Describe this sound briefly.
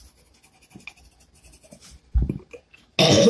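A person gagging while brushing their tongue with a toothbrush.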